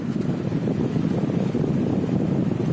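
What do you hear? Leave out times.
Wind buffeting the microphone of a camera held at the side of a moving car, a low, gusting rush that swells and dips.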